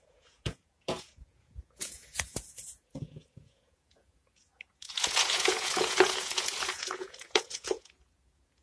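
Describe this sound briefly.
Dry potting-mix ingredients (pine bark chunks, expanded clay granules, charcoal, moss and peat substrate) poured into a bowl.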